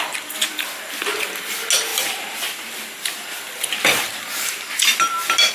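Cutlery clinking and tapping against plates and bowls while eating: irregular sharp clinks, a few ringing briefly.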